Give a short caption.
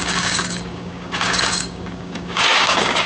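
Whole coffee beans clattering and clinking into a small glass on a scale as an espresso dose is weighed out, in several separate pours and shakes.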